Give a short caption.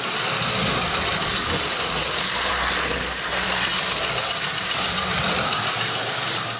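O gauge model train running past close on vintage Hornby tinplate track, a steady rushing rattle of wheels on the rails.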